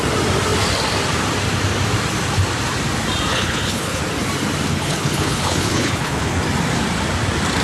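Steady low rumble of running vehicle engines and traffic, with a single sharp click a little over two seconds in.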